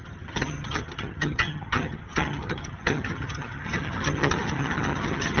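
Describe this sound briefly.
Road traffic going past on a busy road.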